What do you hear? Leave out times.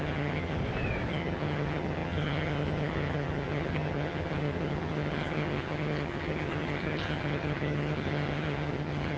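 Steady wind rush and tyre rumble from a bicycle rolling along a paved path, picked up by a handlebar-mounted action camera.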